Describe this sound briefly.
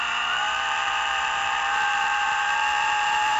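Astro 3220 brushless motor spinning up on a hall-sensor controller: a steady electric whine that steps up in pitch a few times as the throttle is raised. This is its first run with the added hall sensors, whose angles the owner thinks are a little off.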